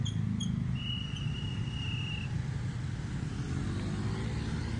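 Road traffic: motorcycles and cars running past with a steady low rumble, and an engine rising and falling in pitch as it passes about three and a half seconds in. A thin high tone sounds for about a second and a half near the start.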